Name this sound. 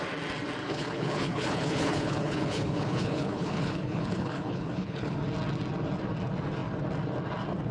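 jet engine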